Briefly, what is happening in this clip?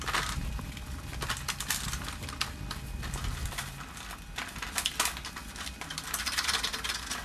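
A wet melamine sponge and a dry towel rubbing and scrubbing the plastic cover of a stand-type air conditioner: rapid, irregular scratchy strokes mixed with small clicks and knocks as the panel is handled.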